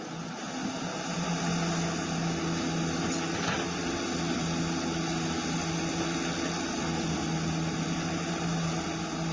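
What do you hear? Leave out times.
Hydraulic pump of a radio-controlled CAT 336 model excavator humming steadily as the boom swings and the bucket digs, the hum dropping out briefly now and then.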